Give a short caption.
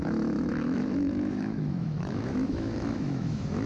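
Motocross dirt bike engine heard from on board at race pace, its revs rising and falling again and again as the bike accelerates and backs off around the track.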